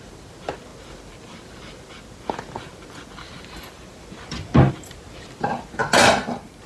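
A few light knocks and clatters of small objects handled on a tabletop, like cutlery or dishes. The louder ones come in the second half, the loudest a short scrape about five and a half seconds in.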